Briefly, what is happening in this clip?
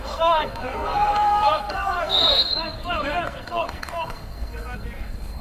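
Voices of players and spectators calling out and talking at an outdoor soccer game, the words indistinct.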